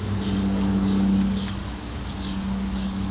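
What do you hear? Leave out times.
A steady low mechanical hum of several held tones.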